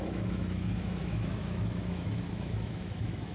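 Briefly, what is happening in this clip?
A steady low motor rumble over outdoor background.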